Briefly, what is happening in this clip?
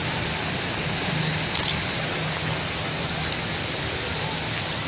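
Steady wash of gentle surf at a sandy shoreline.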